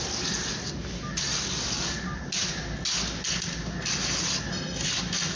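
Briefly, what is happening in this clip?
Wet cement plaster being rubbed and scraped onto the brick walls of a small sewer pit by hand, in short, irregular strokes.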